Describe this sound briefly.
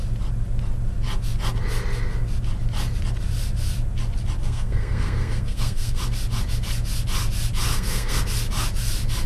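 Ballpoint pen scratching on paper in quick, repeated sketching strokes, faint.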